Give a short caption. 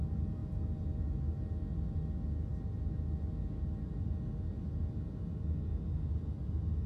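Boeing 737 twin jet engines heard from inside the cabin, spooling up to takeoff power.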